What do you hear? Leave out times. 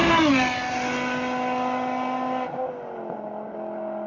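Straight-piped BMW E60 M5's 5.0-litre V10 passing close at speed.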